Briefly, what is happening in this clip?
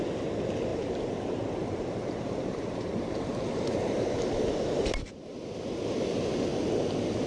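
Steady rushing of fast, broken river water.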